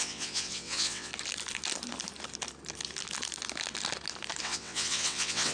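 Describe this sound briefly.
Plastic chocolate-bar wrappers from Cadbury 5 Star bars crinkling and crackling as two are torn open and peeled back by hand, with a rapid, irregular run of crackles throughout.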